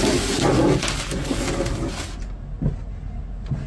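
Wax paper rustling and crinkling as a sheet is slid across the workbench, stopping a little over two seconds in. A few soft taps follow.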